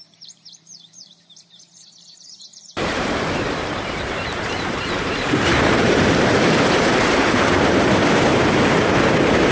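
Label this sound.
sheep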